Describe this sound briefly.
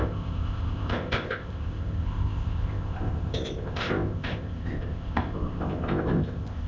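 Hyundai R300LC excavator's diesel engine running steadily while its steel tracks crawl up onto a lowboy trailer, with repeated clanks and knocks as the track shoes strike the ramp and deck.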